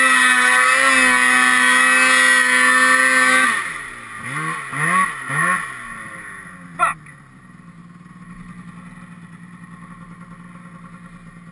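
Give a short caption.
Snowmobile engine running hard at high revs.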